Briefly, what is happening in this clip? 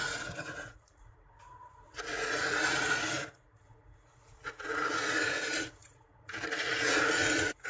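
The rim of a small cup scrapes thick frost off a freezer compartment's ceiling in about seven long, rasping strokes.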